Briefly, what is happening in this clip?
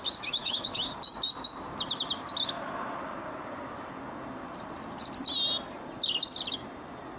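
European robin singing.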